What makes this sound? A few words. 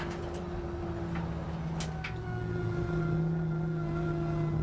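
car engine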